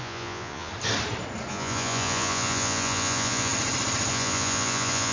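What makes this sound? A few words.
machine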